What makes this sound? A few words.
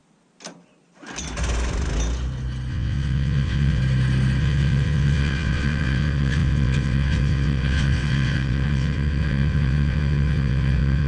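log splitter engine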